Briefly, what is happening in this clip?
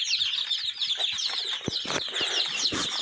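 A brood of day-old Giriraja and Palakkad Nadan chicks peeping non-stop in a dense chorus of short, high cheeps.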